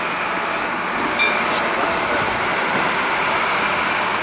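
Open-air guest tram in motion: steady running noise, with a brief clatter about one and a half seconds in.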